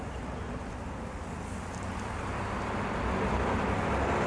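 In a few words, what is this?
road traffic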